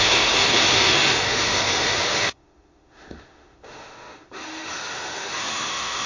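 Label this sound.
power tools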